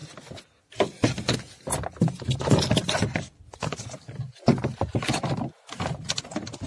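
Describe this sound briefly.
Irregular clicks, knocks and rustling from hands working the plastic wiring connectors and interior door trim panel of a Kia Cerato door, as the plugs are pushed back together and the panel is handled.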